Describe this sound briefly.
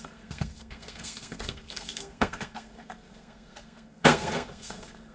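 Cardboard trading-card boxes and foil card packs being handled: scattered light knocks, clicks and rustles.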